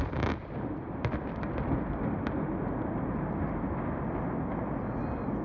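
Demolition charges in the Georgia Dome going off in a rapid string of sharp cracks over the first couple of seconds. A steady, loud rumble follows as the blasts carry on and the stadium structure begins to give way.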